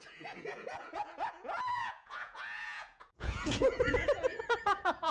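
Loud laughter with high, shrieking cries. About three seconds in there is a heavy thump, followed by fast, pulsing laughter.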